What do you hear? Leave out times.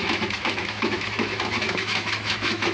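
Red plastic bucket scraping and knocking on a tiled floor as a pug pushes it about with its head inside, a rapid, rattly run of clicks and scrapes over a steady low hum.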